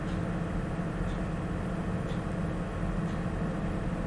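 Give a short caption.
A steady low mechanical hum.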